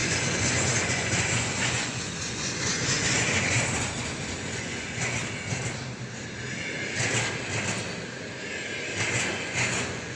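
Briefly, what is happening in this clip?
Container freight train of flatcars loaded with shipping containers rolling past: a continuous rumble and rush of steel wheels on rail, with repeated clacks of wheelsets over the rail joints and a steady high-pitched wheel squeal above it.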